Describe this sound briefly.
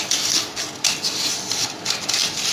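Scissors cutting long strips from a sheet of green paper: runs of quick crisp snips, with short pauses between cuts.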